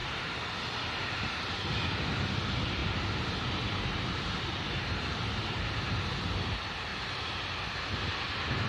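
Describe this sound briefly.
A train passing.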